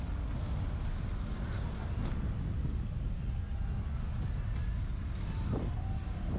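Wind buffeting the microphone of a camera riding on a moving bicycle: a steady low rumble that does not let up.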